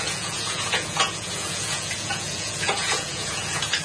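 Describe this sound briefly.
Halved crabs frying in butter with garlic and onion, sizzling steadily while being stirred in the pan, with scattered clicks of the utensil against the pan. A steady low hum runs underneath.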